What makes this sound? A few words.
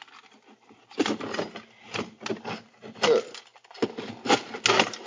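plastic casing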